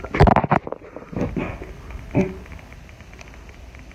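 A quick cluster of loud knocks and thumps about half a second in, followed by low rustling and a brief spoken "yeah".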